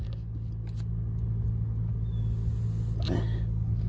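A steady low hum like an idling engine, with a short faint hiss of air about two seconds in as a manual pencil tire pressure gauge is pressed onto the tire's valve stem.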